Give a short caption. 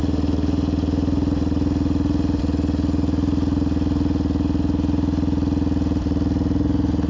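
Yamaha Raptor 700R ATV's single-cylinder engine running at a steady speed through a full CT Racing exhaust.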